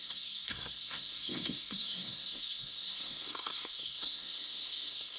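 Steady high-pitched chorus of night insects, crickets among them, with a sharp click about two-thirds of a second in and a few soft knocks and rustles of handling.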